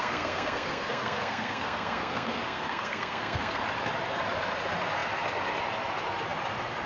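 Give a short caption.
Model Class 411 4-CEP electric multiple unit running on the layout's track with a steady running noise.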